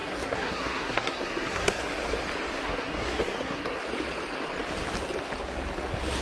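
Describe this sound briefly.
Steady rush of flowing creek water.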